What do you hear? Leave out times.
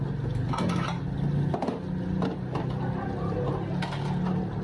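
Steel pot of water with whole spices heating just short of the boil: a steady low rumble with scattered crackles and ticks, about half a dozen, from bubbles forming and collapsing.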